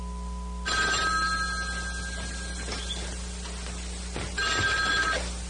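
A rotary-dial telephone's bell rings twice, about four seconds apart, over a steady low hum.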